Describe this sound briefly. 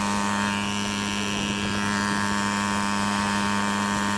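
Jawa Babetta moped's 50 cc two-stroke single-cylinder engine running with no exhaust fitted: a loud, steady, unmuffled buzz at cruising speed.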